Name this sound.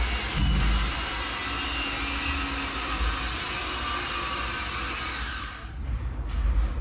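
rushing noise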